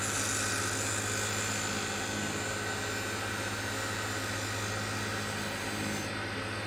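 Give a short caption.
Wood lathe running with a steady motor hum while a hand-held turning tool cuts the spinning magnolia wine-bottle blank at the neck bead, making a scraping, hissing cut.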